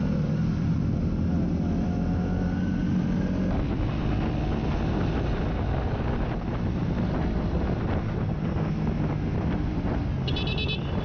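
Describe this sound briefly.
Motorcycle engine running under way with wind rushing over the microphone.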